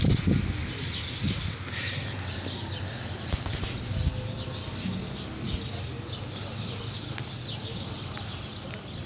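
Small birds chirping on and off over a steady light hiss of rain. A few loud low thumps in the first second and a sharp click a few seconds later.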